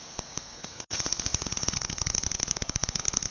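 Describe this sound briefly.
Long-eared bat echolocation calls rendered audible.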